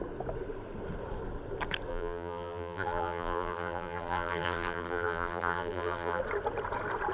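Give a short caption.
Swimming pool water heard from underwater: a steady muffled rush with a fine crackle of bubbles and swimmers' strokes.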